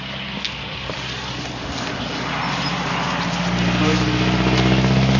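A motor vehicle's engine drawing near: a steady low hum that grows steadily louder through the second half.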